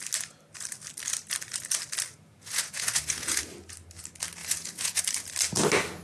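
DaYan GuHong Pro 54 mm magnetic speedcube being turned quickly in the hands: a rapid run of light plastic clicks and clacks as its layers snap round. The clicks pause briefly about two seconds in and stop near the end.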